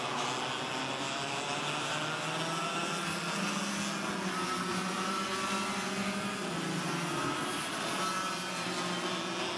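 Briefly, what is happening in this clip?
Several Yamaha cadet racing karts' small two-stroke engines running hard in a pack. Their overlapping pitches keep rising and falling as the karts lift and accelerate through the corners.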